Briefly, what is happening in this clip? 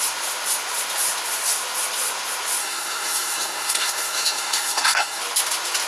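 Intermittent light clatter and sharp knocks from cleaning the garage floor.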